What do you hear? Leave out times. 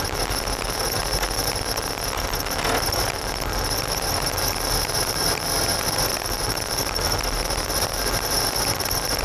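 Car driving on a snow-covered road, heard from inside the cabin: a dense, steady crackling and rattling over a low rumble.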